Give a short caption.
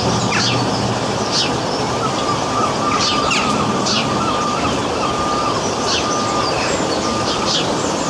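Small garden birds calling.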